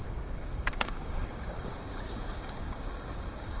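Shallow river running over stones: a steady rush of water with a low rumble underneath. A couple of light clicks about a second in.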